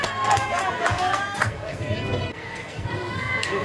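Several high-pitched voices cheering and calling out in long held calls, with sharp handclaps through the first second and a half.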